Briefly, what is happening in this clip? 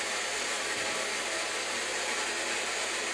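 Steady, even hiss of static like white noise, unbroken and level throughout, with a faint low hum under it.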